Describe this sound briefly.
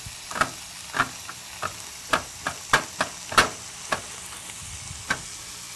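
Knife chopping green peppers on a cutting board.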